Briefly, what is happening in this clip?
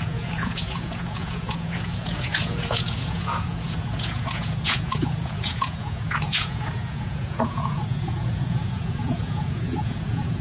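A steady, high-pitched drone of insects, with scattered faint clicks and rustles.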